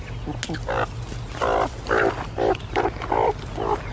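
Hens clucking: a run of short, low, rough calls about two a second. A single sharp click comes about half a second in.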